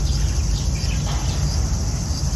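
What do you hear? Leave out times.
Outdoor ambience: steady high-pitched buzzing of insects over a steady low rumble, with a few faint, short chirps scattered through.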